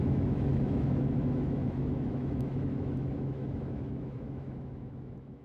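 Steady low drone of a car travelling at highway speed, heard from inside the cabin, fading out over the last few seconds.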